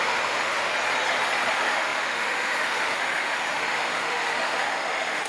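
Fire rescue truck driving past at close range, a loud, steady rush of vehicle noise that eases a little near the end.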